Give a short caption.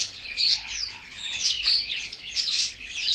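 Many small caged birds chirping busily: short, high, overlapping calls that go on without a break.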